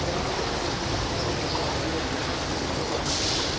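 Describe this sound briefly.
Steady rushing background noise, with a faint murmur of voices in it.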